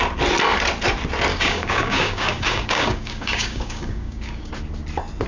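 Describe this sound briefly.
Scissors snipping through a thin clear plastic sheet, the plastic crinkling as it is handled.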